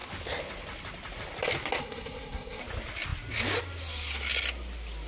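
Plastic parts of a toy AK-47 gun being handled and fitted together: rubbing and scraping of plastic on plastic, with two sharp clicks close together about one and a half seconds in.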